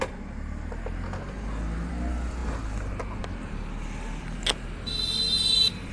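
Low steady rumble of road traffic. About five seconds in, a short high-pitched tone sounds for under a second, and it comes again briefly near the end.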